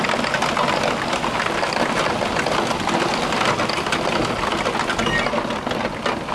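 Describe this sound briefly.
Thunder rumbling low and dying away over light rain.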